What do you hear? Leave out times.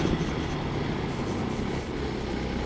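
Hero XPulse 200 4V single-cylinder motorcycle engine running under way, its pitch climbing several times as it accelerates and easing off in between.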